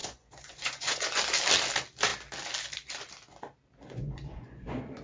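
Clear plastic shrink-wrap crackling as it is crinkled and pulled off a perfume box, loud and dense for nearly four seconds. Then quieter rustling and handling of the cardboard box as it is opened.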